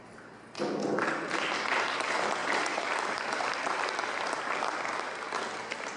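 Audience applauding. The applause breaks out about half a second in, as many quick claps, and dies down near the end.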